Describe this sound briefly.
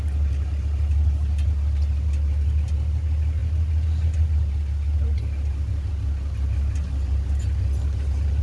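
Game-drive vehicle's engine running as the vehicle drives slowly along a dirt track.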